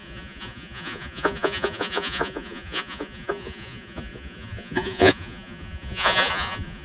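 Metal tweezer tips tapping on pressed eyeshadow powder in a quick run of about ten light clicks, then one sharp click about five seconds in. Near the end, a short rustling rub as a sheet of paper is pressed over the palette.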